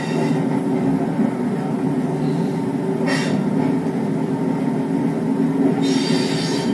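Class 121 diesel railcar heard from its cab, its underfloor diesel engines and wheels making a steady low running drone as it moves along the track. Brief high wheel squeals come about halfway through and again near the end as it runs through pointwork.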